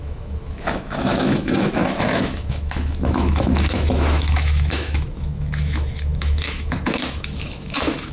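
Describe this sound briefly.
A knife slitting open a plastic packing-list pouch taped to a cardboard box, with the plastic and papers crinkling and tearing in irregular crackles and rustles as the letter is pulled out.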